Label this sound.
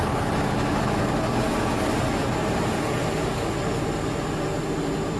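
truck engine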